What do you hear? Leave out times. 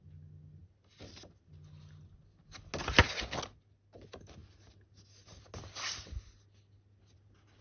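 Paper and card being handled and pages turned, in scattered short rustles.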